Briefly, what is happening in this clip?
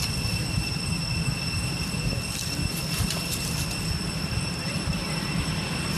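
Steady outdoor background: a low rumble, a thin high whine and a few faint clicks.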